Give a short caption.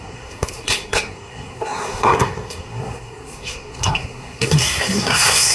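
Metal spoon stirring dry ground sesame seeds and chopped nuts around a stainless steel pan.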